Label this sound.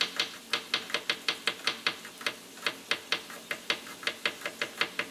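knife chopping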